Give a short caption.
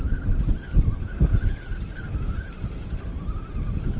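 A motor's whine slowly falling in pitch, over an uneven low rumble.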